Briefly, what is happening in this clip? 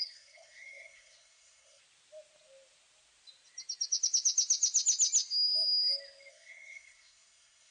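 Songbirds singing in open country.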